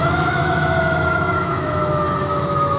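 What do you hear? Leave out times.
Fire ladder truck responding with its siren going.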